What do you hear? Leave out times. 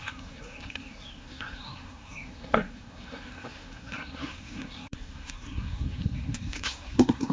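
Peeled purple-fleshed potatoes being washed by hand in water in a stainless steel bowl: splashing and rubbing.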